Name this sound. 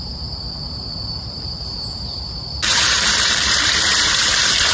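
water tap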